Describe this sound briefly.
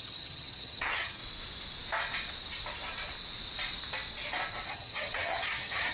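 Crickets chirping steadily in a continuous high trill.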